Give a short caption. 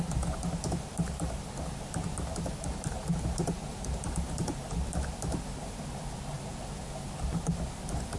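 Typing on a computer keyboard: faint, irregular runs of keystroke clicks with short pauses between words.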